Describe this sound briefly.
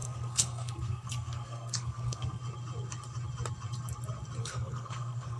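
Close-up mouth sounds of chewing raw cucumber slices: wet crunching with many small clicks and crackles, over a steady low hum.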